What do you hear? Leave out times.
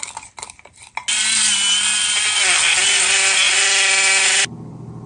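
Hot water poured from an electric kettle into a glass, rising in pitch as it fills.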